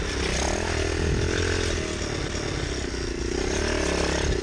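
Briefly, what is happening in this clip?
Pit bike's small single-cylinder engine running and revving up and down as it is ridden over a rough dirt trail, with clattering knocks from the bike over the bumps.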